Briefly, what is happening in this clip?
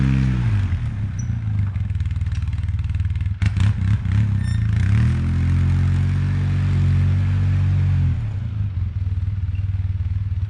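2005 Polaris Sportsman 700 EFI ATV's twin-cylinder engine running steadily under throttle.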